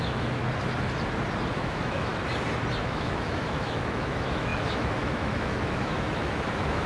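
Steady outdoor city ambience: a low, even hum of distant traffic, with faint short bird chirps now and then.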